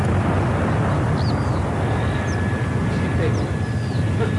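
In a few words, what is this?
howitzer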